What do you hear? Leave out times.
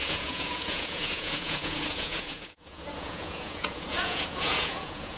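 Cucumber-and-batter pancake sizzling in oil on a hot tawa griddle, turned and scraped with a steel spatula.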